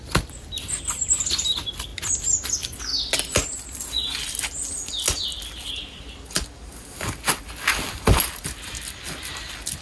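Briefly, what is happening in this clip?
Gloved hands scraping and rustling through clay and loose earth, with sharp single knocks as short wooden logs are set in place.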